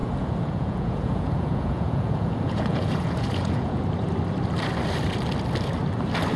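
Wind and water noise at a pond: a steady low rumble, with bursts of hissing, splashy noise from about two and a half seconds in.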